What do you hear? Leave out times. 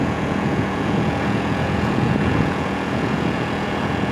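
A vehicle's engine running steadily as it drives slowly, a constant even hum that hardly changes pitch.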